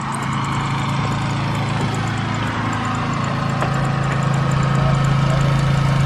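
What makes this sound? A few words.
motor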